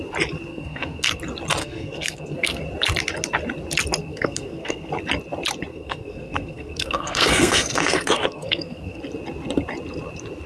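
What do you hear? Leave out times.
Close-miked chewing and wet mouth smacks of a person eating rice and puti fish curry by hand, with squishing as fingers mix the rice into the gravy. A faint steady high whine sits underneath.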